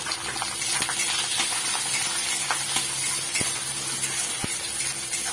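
Chopped onions sizzling steadily in hot mustard oil in a kadai while a steel spatula stirs and scrapes them, with small clicks throughout and two sharper taps of the spatula on the pan in the middle.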